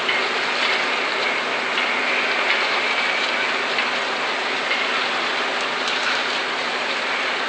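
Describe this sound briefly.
Steady outdoor background noise: an even hiss with a faint low hum underneath and a few faint ticks.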